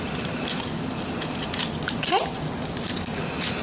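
Light, scattered clicks and rustles of cut paper petals being pressed and handled by hand.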